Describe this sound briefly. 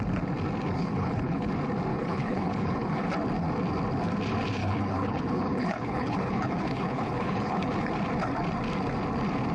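Steady rush of wind and road noise from a road bicycle racing at speed, picked up by a camera mounted on the bike.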